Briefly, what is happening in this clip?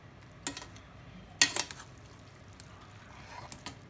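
Spaghetti in ketchup sauce being stirred and tossed in a pot with a metal utensil.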